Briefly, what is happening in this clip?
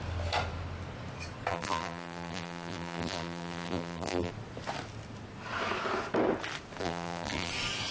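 Handling noises of a steel angle and metal tools on a wooden beam: scattered knocks and clinks of metal against wood.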